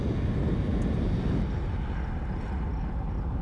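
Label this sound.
rumble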